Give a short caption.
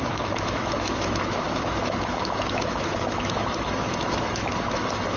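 Food cooking in a pot.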